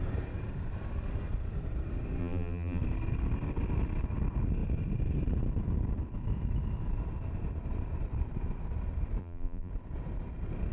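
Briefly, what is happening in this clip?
Harley-Davidson Iron 883's air-cooled V-twin pulling away and accelerating through the gears, its note rising and falling in steps.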